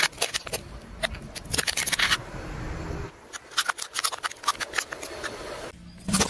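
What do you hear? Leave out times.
Plastic toy cars cracking and crunching under a car tyre: a run of sharp cracks and snaps over the low rumble of the car.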